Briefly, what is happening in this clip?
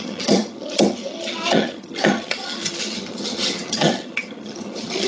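A large knife chopping through a whole chicken on a round wooden chopping block.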